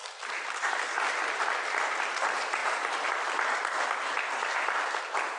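Congregation applauding, a dense steady clapping that starts at once and begins to die away near the end.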